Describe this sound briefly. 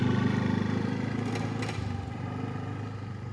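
An engine running.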